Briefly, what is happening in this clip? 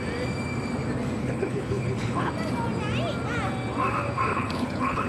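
Carousel running: a steady low rumble from the turning ride, with faint voices around it.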